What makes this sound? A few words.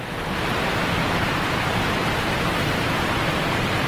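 waterfall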